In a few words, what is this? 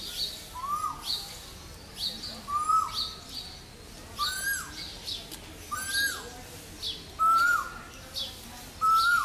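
Asian koel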